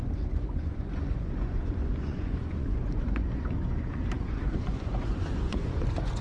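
Steady wind buffeting the microphone on a small boat on open water, with light ticks and knocks scattered through the second half.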